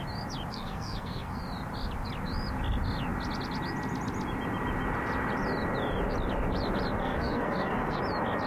Airplain landing
The recording was made on 30. 05. 2022. in Budapest, Liszt Ferenc International Airport. Not the best quality but usable.